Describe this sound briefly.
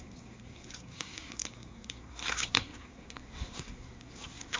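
Elmer's Neon Wonderland clear slime with small rainbow beads being poked, pressed and squeezed by hand, giving irregular small clicks and crackling pops as air pockets in the slime burst.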